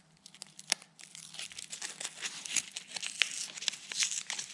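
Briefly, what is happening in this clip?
Paper sleeve of a Plastigauge measuring strip being crinkled and torn open by hand, with irregular rustling and many sharp clicks and crackles.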